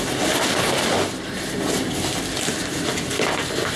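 Rustling and crinkling of a waterproof parka's fabric as its front buttons are undone by hand, with a sharp click about three and a half seconds in.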